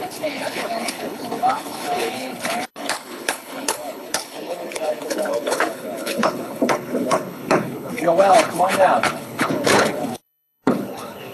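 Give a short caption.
Hammer blows on the wooden braces of a timber frame.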